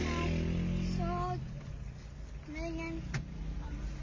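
A motor vehicle passing close by, its engine loudest at the start and fading away over the first second and a half, with a sharp click about three seconds in.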